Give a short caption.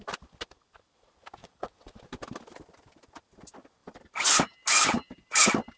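Building work at a bathroom wall: scattered small knocks and clicks.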